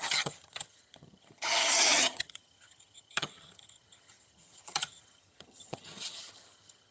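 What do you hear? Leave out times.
Rotary cutter drawn along an acrylic quilting ruler, slicing through sewn fabric and its half-square-triangle foundation paper on a cutting mat.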